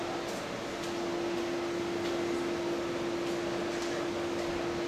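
Steady air-conditioning hum and hiss with a constant mid-pitched tone.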